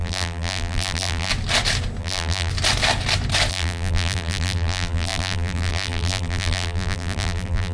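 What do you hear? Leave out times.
ShengShou 8x8x8 puzzle cube being speedsolved: rapid, continuous clicking and clacking of plastic layers being turned, with a couple of short pauses.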